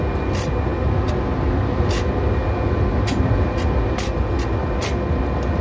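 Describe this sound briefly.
Benchtop thickness planer running with a steady high whine over a low rumble, with irregular sharp ticks throughout: "the most annoying sound in the world".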